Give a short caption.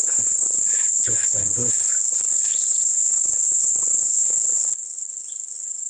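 Loud, steady, high-pitched shrill of insects, with rustling and handling noises over the first part.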